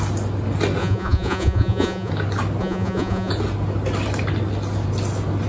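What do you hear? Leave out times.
Close-miked chewing of a crisp, syrupy jalebi: small crunches and wet mouth clicks.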